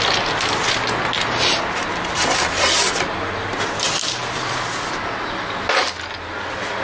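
Sheets of paper and a cotton cloth being handled and rustled on a wooden tabletop, with one sharp knock on the wood about five and a half seconds in.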